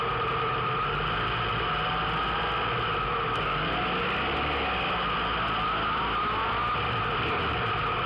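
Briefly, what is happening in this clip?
Motorcycle engines running steadily at low speed, with other bikes idling nearby.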